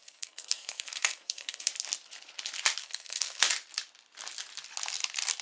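Thin clear plastic wrapping crinkling and crackling as it is peeled and pulled off a packaged leather iPad case, in quick irregular crackles with a brief lull about four seconds in.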